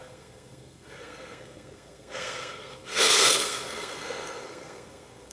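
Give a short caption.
A person breathing close to the microphone: a few soft breaths.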